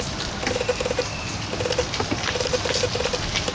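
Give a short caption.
Water dripping and pattering onto wet ground and leaves after a hailstorm, in scattered sharp drops.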